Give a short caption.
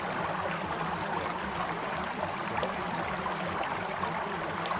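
Steady flowing-water ambience, a continuous even rush like a stream, with no change in level.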